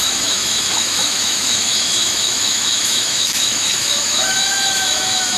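Insects chirring steadily at a high pitch, one of them in a rapid pulsing trill, over a faint outdoor background with a fainter lower tone that slides down early on and back up near the end.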